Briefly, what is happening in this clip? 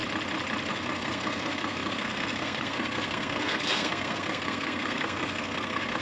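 Tractor engine running steadily.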